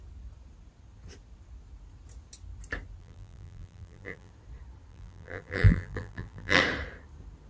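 A few faint clicks and taps, then two short breathy sounds about a second apart, the second one the loudest.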